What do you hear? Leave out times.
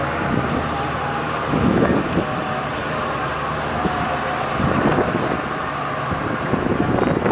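Motor vehicle's engine running steadily, heard from inside the cabin while driving on a rough, rocky mountain track. A few louder jolts and rattles stand out as the vehicle bumps along.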